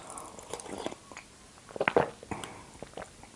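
Tea being sipped from a mug and swallowed close to the microphone: a few sips and gulps, loudest a little past the middle.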